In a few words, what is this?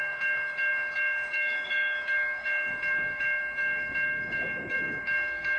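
crossing bell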